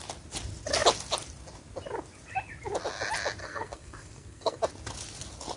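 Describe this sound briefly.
Natal spurfowl pecking seed off a wooden tree stump.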